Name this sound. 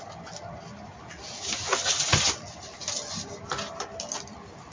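rope handling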